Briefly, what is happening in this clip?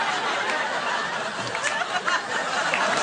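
Studio audience laughing, slowly growing louder.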